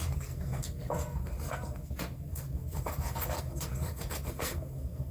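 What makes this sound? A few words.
knocks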